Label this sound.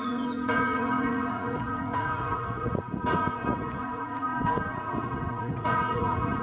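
church bell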